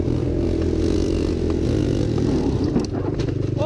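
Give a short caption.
Quad ATV engines running hard at close range.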